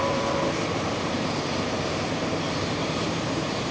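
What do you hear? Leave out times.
Passenger train hauled by an HXD3D electric locomotive running past, a steady rumble of wheels on the rails.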